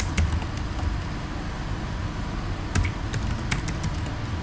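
Typing on a computer keyboard: a quick run of key clicks at the start, a pause of about two seconds, then another run of clicks.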